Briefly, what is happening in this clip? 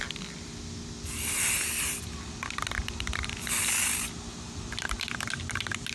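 Aerosol spray paint can spraying in three hissing bursts.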